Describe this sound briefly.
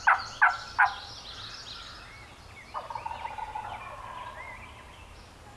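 Turkey yelping.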